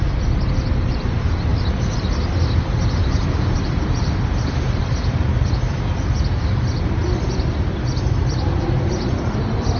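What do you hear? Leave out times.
Steady low rumble of a slowly moving car, heard from inside, with many faint short high-pitched chirps scattered through it.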